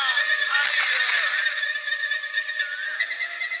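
A man's drawn-out cry falling in pitch and trailing off, then a steady high-pitched ringing tone held for about three seconds, and a quick rising whoop near the end.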